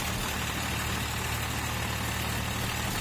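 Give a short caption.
Farm tractor engine running steadily as the tractor drives along, heard from the driver's seat, with small shifts in engine speed.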